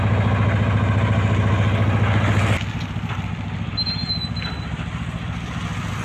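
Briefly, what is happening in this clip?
A small engine running steadily at idle close by.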